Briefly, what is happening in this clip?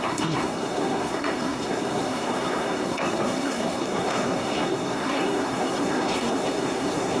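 Tap water running and splashing over a coconut crab in a metal bowl in a stainless steel sink as it is scrubbed by hand, with scattered sharp clicks and knocks of the hard shell and legs against the bowl.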